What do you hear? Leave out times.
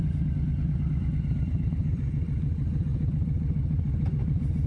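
Harley-Davidson Street Bob's Milwaukee-Eight V-twin idling with a steady, uneven beat.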